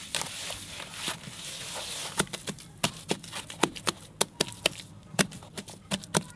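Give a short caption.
Hands squeezing and kneading damp sand-cement mix in a plastic tub: wet crunching and crackling with scattered sharp clicks.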